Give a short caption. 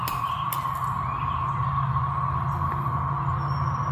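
Chorus of 13-year periodical cicadas of the Great Southern Brood: a steady, even drone at one pitch. A few short bird chirps come over it, and there is a low rumble underneath.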